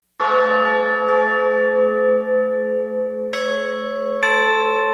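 Bell tones of an intro sting: a first deep bell strikes about half a second in and rings on, and two more strikes join about three and a half and four and a half seconds in, each left to ring and overlap.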